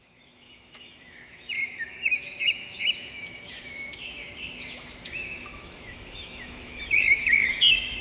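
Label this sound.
birds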